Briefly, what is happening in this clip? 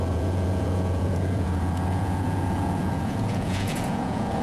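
Cummins ISC inline-six diesel of a 2002 Blue Bird CS transit bus running under way, heard from inside the cabin: a steady low drone whose pitch rises and falls a few times as the bus accelerates and slows.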